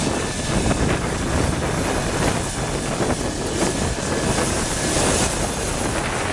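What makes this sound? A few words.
diesel engine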